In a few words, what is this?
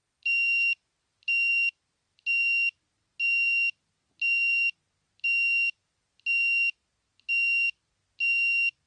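reversing alarm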